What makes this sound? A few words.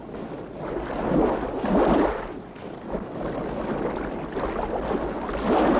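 waves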